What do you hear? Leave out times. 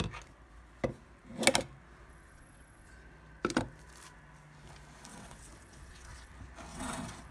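A spatula scraping thick mango puree out of a blender jar.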